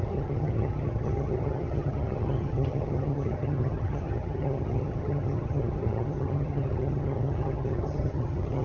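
Steady low mechanical rumble and hum with a faint tone that comes and goes, and no distinct knocks or other events.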